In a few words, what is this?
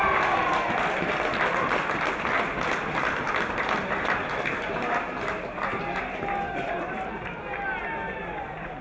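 crowd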